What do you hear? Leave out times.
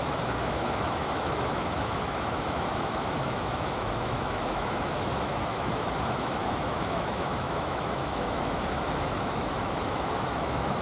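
Steady sound of surf breaking on a beach, with the low running of fishing boats' engines underneath as the boats come in through the waves.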